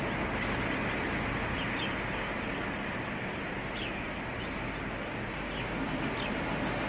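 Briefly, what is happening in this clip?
Underwater noise picked up by a diver's camera: a steady rush of water with many short, quick chirps.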